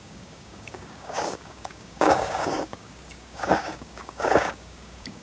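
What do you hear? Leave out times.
A person slurping black-bean-sauce noodles (jajangmyeon) in four quick pulls.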